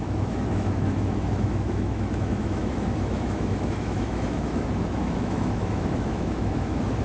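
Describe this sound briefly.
Industrial apple washing machine running: the motor and spiral auger turn the apples along while water sprays from the nozzles, making a steady, even mechanical rumble mixed with water noise.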